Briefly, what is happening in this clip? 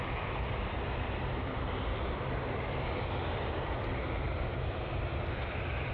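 Boeing 787-10 Dreamliner's turbofan engines running steadily at low taxi power as the jet turns onto the runway to line up, a continuous even engine noise with a low hum.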